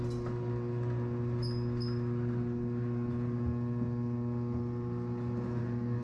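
Electric garage door opener running with a steady motor hum as the sectional garage door rises.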